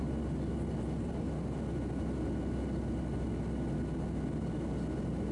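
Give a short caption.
Cabin noise of a Boeing 737-700 climbing out, heard from a window seat over the wing: the steady drone of its CFM56-7B turbofans and rushing air, with a few steady tones.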